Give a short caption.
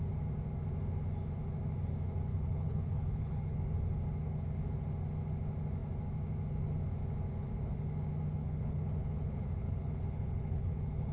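Passenger train running at steady speed, heard from the driving cab.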